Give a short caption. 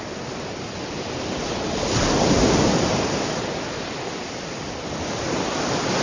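Small waves breaking and washing up a sandy beach.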